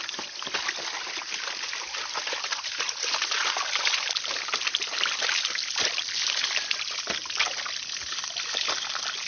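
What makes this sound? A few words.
paste mixing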